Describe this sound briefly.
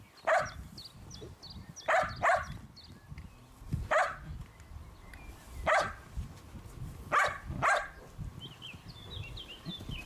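A dog barking off and on, about ten sharp barks, several of them in quick pairs.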